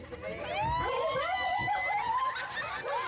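Several high-pitched voices laughing and squealing at once, starting about half a second in, with one squeal held on a steady high note.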